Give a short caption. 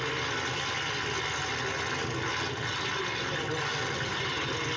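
Stock car engines idling at a standstill under a steady, dense rushing noise.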